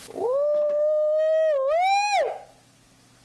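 A long, high held howl-like vocal note lasting about two seconds. It dips briefly, then rises in pitch before it breaks off.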